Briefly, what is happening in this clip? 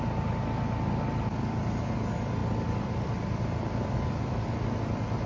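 Trane XR14 3-ton heat pump outdoor unit running in cooling mode: its Alliance scroll compressor humming and its condenser fan blowing steadily.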